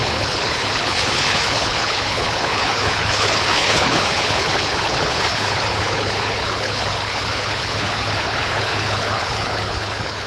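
A steady rush of water, fading out over the last couple of seconds.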